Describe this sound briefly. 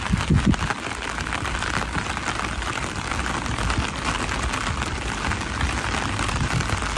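Steady rain falling on wet pavement, an even hiss throughout, with a few short low thumps.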